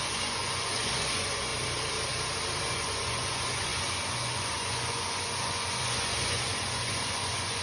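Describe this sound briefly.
XL Pro floor scrubbing machine running steadily, its motor giving a steady hum with a faint whine while its pad scrubs wet, soapy floor tile.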